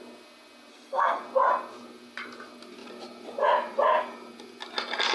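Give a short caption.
A dog barking a few times in short barks, two of them coming in quick pairs.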